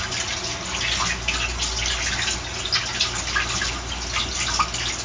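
Kitchen tap running into the sink, the water splashing and dripping as hands are washed under it.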